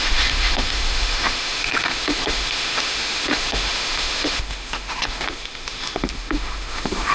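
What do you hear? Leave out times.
Forks clicking and scraping on plastic plates while eating, in scattered irregular strokes.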